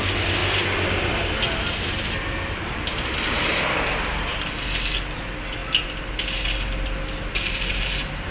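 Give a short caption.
Electric arc welding on a bus exhaust pipe: the arc crackles and sputters in irregular stretches, with brief lulls between.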